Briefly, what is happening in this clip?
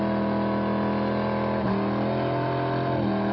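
Chevrolet C10 pickup's engine held at high revs through a burnout, rear tires spinning on the pavement.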